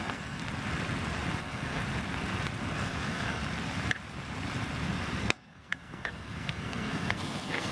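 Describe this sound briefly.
Pork belly sizzling on a hot griddle, fat spitting in small pops now and then.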